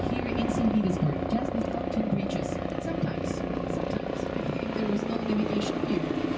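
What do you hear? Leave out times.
A helicopter flying overhead, heard over the steady drone of the tour boat's engine.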